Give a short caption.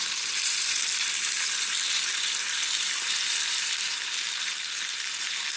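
Longanisa sausages sizzling in hot oil in a frying pan, turned now and then with tongs.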